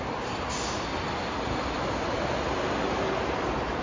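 Steady roar of road traffic from an elevated expressway and the street beneath it, heard from above, swelling slightly in the middle as vehicles pass.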